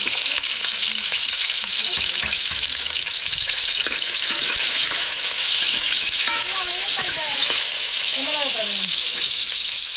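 Whole garlic cloves and onion frying in a hot pan, sizzling steadily.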